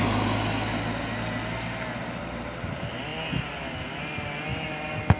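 Road traffic beside the railway: a car's engine and tyre noise, loudest at first and fading away. Near the end come two sharp clicks about a third of a second apart.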